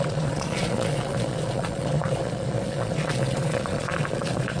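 Pot of chicken broth boiling around a whole chicken: many small bubbling pops, more frequent in the second half, over a low steady hum.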